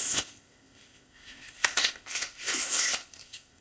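Masking tape being peeled off the edges of a watercolour paper sheet in three short ripping pulls: one at the start, one about two seconds in, and a longer one just before three seconds. The tape is sticking hard to the paper.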